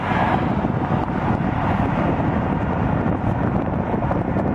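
Wind buffeting the microphone outdoors: a steady rushing noise with a rough, uneven low rumble.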